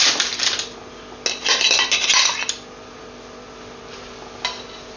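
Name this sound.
dishes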